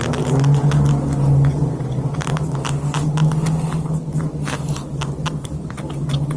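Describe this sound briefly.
Small hand carving chisel cutting into a wooden board.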